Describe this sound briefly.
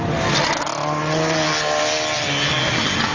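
Trabant two-cylinder two-stroke engines running hard at high revs as the cars race on snow.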